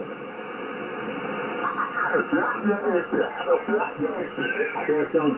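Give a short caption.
Single-sideband voice received on the 20-metre amateur band through an Icom IC-756PRO II transceiver's speaker: thin, telephone-like radio speech over steady band hiss.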